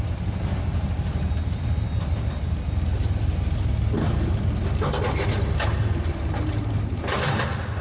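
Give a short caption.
Tractor diesel engine running steadily at low speed with a deep, even rumble.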